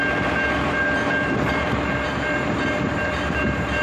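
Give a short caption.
Two EMD GP40-2 diesel locomotives hauling a passenger train approach, their engines growing louder over a steady high-pitched tone. From the latter part on, wheels clatter in a regular rhythm as the locomotives draw close.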